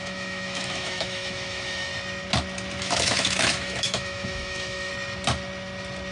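Battery-powered motor of a Hot Wheels Volcano Escape toy playset running with a steady hum, driving its motorized lifters, while die-cast toy cars clack and rattle along the plastic track a few times. The motor hum cuts off near the end.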